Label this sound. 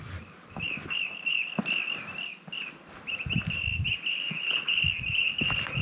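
bird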